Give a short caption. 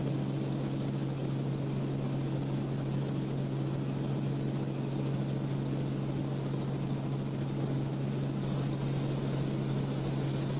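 Aircraft engine running steadily, heard from inside the cabin: a constant low hum with a rushing noise over it that does not change.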